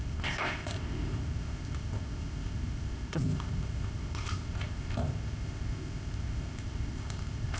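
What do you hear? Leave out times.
Irregular light clicks and taps of a precision screwdriver and tiny screws against an opened iPhone's metal frame and the work mat as screws are taken out and set down, with a few louder clicks among them.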